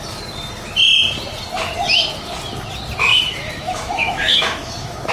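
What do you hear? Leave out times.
Wild birds chirping all around, short high calls scattered throughout.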